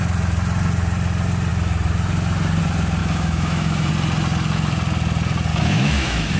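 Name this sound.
motorcycle engine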